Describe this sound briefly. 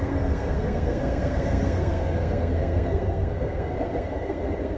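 An Amtrak passenger train passing close by behind GE Genesis P42 diesel locomotives: a regular run of wheel clicks over rail joints.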